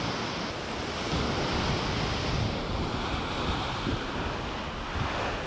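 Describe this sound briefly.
Ocean swell surging and breaking against a rocky shoreline, a continuous wash of surf that swells and eases, with wind buffeting the microphone.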